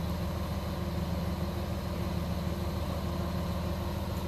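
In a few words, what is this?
crane engine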